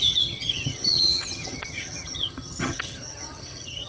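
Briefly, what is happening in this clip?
Jungle babblers calling: clusters of short, high, falling chirps that come and go, with a few sharp clicks in between.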